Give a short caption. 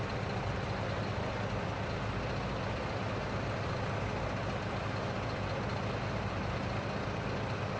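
Crane truck's engine running steadily while its grapple works at a fire-damaged barn wall.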